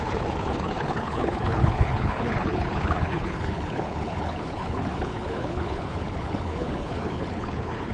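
Steady rush of running water in an ornamental stone pond.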